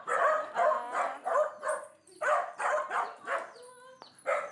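A dog barking over and over, about three barks a second, pausing for about a second near the end.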